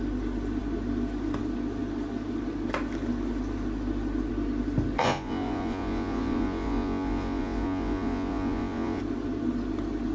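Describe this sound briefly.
A spatula clinking against a mixing bowl and a metal baking tin.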